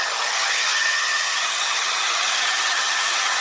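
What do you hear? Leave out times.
Hand-held hair dryer switched on after a few handling knocks: its motor whine climbs quickly to a steady pitch over a loud rush of blown air and keeps running. Late on the whine dips briefly and comes back up.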